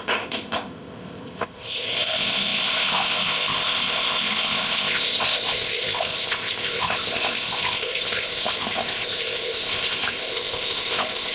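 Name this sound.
water tap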